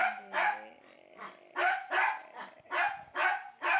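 Small long-haired dog barking in a quick run of short, yappy barks, two to three a second, with a brief pause about a second in.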